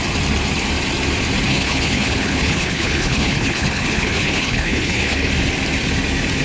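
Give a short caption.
Isuzu FTR refuse compactor truck's 205 HP diesel engine running steadily.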